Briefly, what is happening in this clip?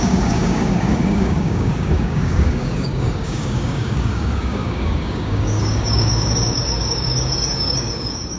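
Kumamoto City Tram 8500-series streetcars running on street track.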